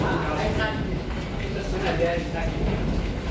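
Indistinct chatter of several passengers over a steady low rumble in an enclosed jet bridge.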